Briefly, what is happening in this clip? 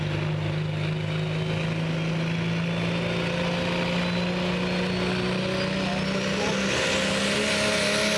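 Light Pro pulling tractor's turbocharged diesel engine held at high revs.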